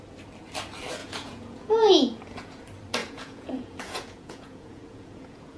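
Peel-and-unroll paper wrapper being pulled off a round plastic toy container: scattered short crackles and rips. About one and a half seconds in, a child's voice makes one short falling sound.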